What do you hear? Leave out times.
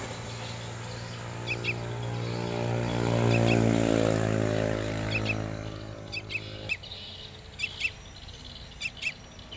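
Fledgling sooty-headed bulbuls giving short chirps, often in quick pairs, at irregular intervals.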